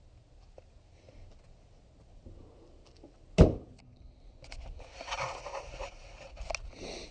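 Pickup truck hood shut with one loud bang about three and a half seconds in, followed by scuffing footsteps and rustling.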